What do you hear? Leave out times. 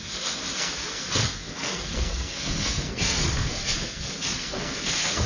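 Holstein heifers mooing several times, in short calls, over scattered rustling and knocking of straw and pen gear.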